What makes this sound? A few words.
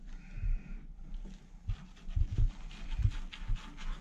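knife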